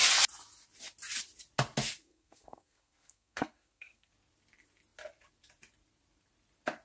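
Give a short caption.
Kitchen handling sounds while a filo pie is assembled.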